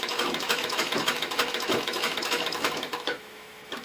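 A 1924 Singer sewing machine, belt-driven at the handwheel, stitching a seam through leather. It makes a rapid, even ticking and clacking from the needle-bar mechanism, which pauses briefly a little before the end and then starts again.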